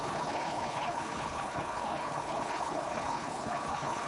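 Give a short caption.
Blowtorch burning with a steady hiss, played over an oil painting.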